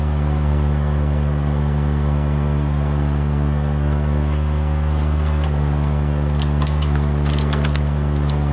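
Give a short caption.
Engine of a Kranman Bison 11 000 forwarder running at a steady speed, powering the crane and its Jobo ST35 harvester head as they reach out to a tree. Scattered sharp clicks sound over it.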